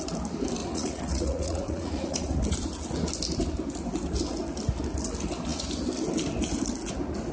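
Hands fiddling with a small black plastic toy piece: light, scattered plastic clicks and rustles.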